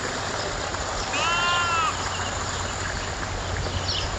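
A goat bleating once, a little over a second in: one high call that rises and falls and lasts under a second.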